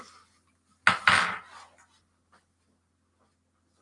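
A short clatter about a second in, followed by a few faint ticks, over a low steady hum.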